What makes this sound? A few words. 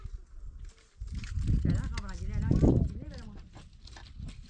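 livestock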